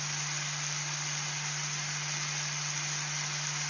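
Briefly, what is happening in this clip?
Small anchovies shallow-frying in hot oil in an uncovered pan: a steady sizzle that does not let up, with a steady low hum beneath it.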